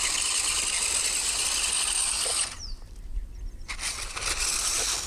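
Electric motor and gearbox of a Mirana Duster 4x4 RC car whining under throttle as it tries to climb a dirt mound. It runs for nearly three seconds, stops for about a second, then runs again.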